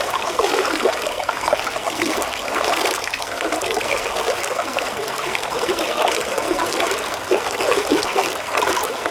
Mont-Saint-Guibert, Belgique - The river Orne
Recording of the river Orne, in a pastoral scenery.
Recorded with Lu-Hd binaural microphones.